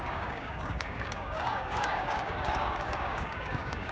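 A large crowd of protesters chanting and shouting slogans, many voices blended into one loud, swelling roar.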